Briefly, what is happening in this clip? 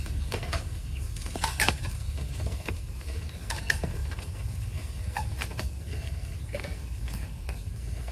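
Kitchen knife slicing pork skin and meat on a wooden chopping block: scattered light taps and scrapes of the blade on the wood, over a steady low rumble.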